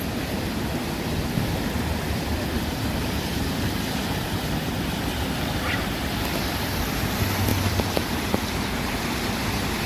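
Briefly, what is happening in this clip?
Shallow stream water running over rocks, with wind rumbling on the microphone.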